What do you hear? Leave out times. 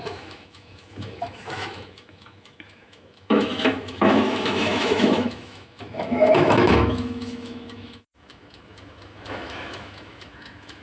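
An OTG oven being handled: clattering as its glass door and wire rack are worked.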